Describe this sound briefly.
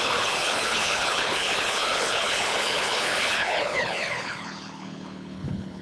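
Corded circular saw cutting through wood slab siding.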